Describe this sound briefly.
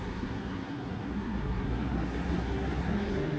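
Class 158 diesel multiple unit's Cummins engines idling.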